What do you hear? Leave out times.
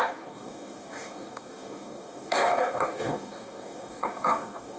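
A walnut in its shell knocked against a wooden tabletop in an uneven run of sharp knocks.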